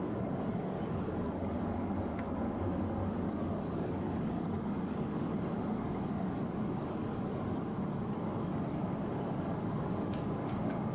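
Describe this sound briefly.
Boeing 777-300ER's GE90-115B engine during the climb, heard through the cabin window: a steady drone with several held tones.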